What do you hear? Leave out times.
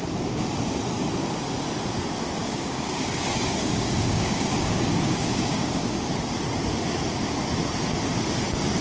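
Sea surf breaking and washing up a sandy beach: a steady rush that slowly swells and eases.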